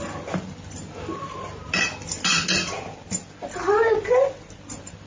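Hands kneading soft dough in a stainless-steel plate, with a few sharp metallic clinks about one and a half to two and a half seconds in. A short wavering whine follows about three and a half seconds in.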